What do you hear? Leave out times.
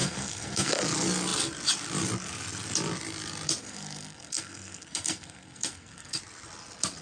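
Two Beyblade Burst tops, Hazard Kerbeus and Vise Leopard, spinning in a plastic Beyblade stadium and clacking against each other in sharp, irregular hits, more than a dozen.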